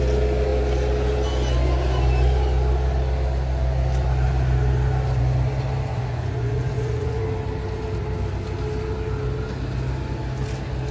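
An engine running steadily, a low, loud rumble that shifts in tone about five and a half seconds in, over the scrape of rakes spreading asphalt.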